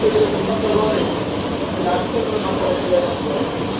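Indistinct voices talking over a steady background hum, with a short sharp click at the very end.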